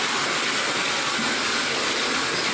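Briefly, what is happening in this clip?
OO-gauge model railway wagons rolling along the track: a steady rushing hiss of small wheels on the rails, with a few light clicks now and then.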